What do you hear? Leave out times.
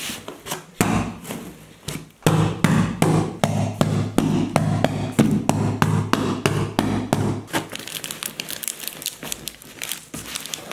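Cardboard parcel sealed with packing tape being cut and torn open by hand: tape ripping, cardboard flaps and inner wrapping crinkling and rustling, with many short sharp knocks and tears.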